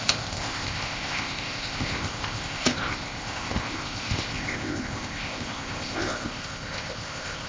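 Ground beef frying with a steady sizzle in a nonstick pan while a wooden spoon stirs it. The spoon taps against the pan a few times.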